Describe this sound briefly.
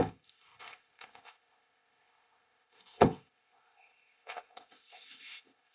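Thrown screwdrivers striking a wooden target board.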